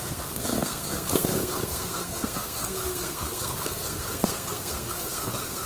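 Baitcasting reel being cranked steadily to retrieve a lure, its gears giving a fast, even whirring buzz, with a few soft knocks from handling the rod and reel.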